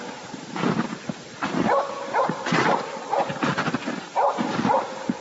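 Footsteps crunching through snow, with short high calls repeated about twice a second.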